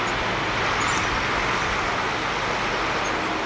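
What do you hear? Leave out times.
Airbus A380-841's four Rolls-Royce Trent 970 jet engines heard from a distance as the airliner rolls out along the runway just after touchdown.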